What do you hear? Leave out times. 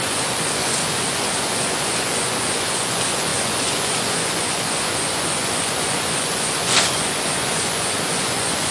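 Steady high, pulsing buzz of forest insects.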